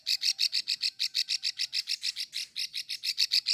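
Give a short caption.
Female plain prinia (prenjak sawah) giving its long 'ngekrek' call.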